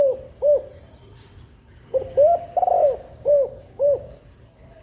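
Spotted dove cooing: two phrases of short arched coos, one ending about half a second in and the next starting about two seconds in, each with one longer drawn-out note.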